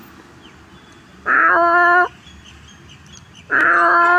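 Two drawn-out animal cries, each under a second long and matching one another, about one and a half seconds in and again about three and a half seconds in.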